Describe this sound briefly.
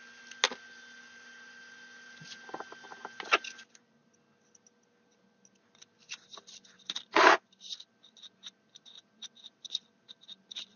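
Workbench handling noise on a model boat hull.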